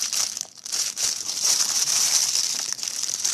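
Plastic bags crinkling as a hand squeezes and handles bagged foam putty, with a brief lull about half a second in.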